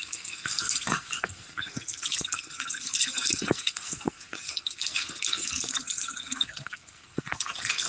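Hands dipping into a small spring pool, with water dripping and trickling back from them in faint, scattered small splashes.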